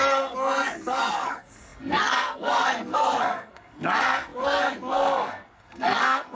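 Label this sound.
crowd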